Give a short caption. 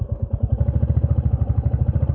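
Motorcycle engine heard from the rider's own bike, running at low speed with an even pulse of firing strokes.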